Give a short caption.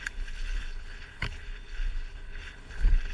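Wind rushing over a helmet-mounted action camera as a mountain bike descends dirt forest singletrack, with steady tyre and trail noise. Sharp knocks and rattles from the bike and camera mount over bumps break through several times.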